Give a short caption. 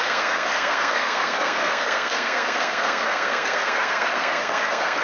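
Large audience applauding: dense, steady clapping that carries on without letup.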